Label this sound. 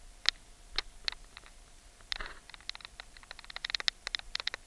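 camera handling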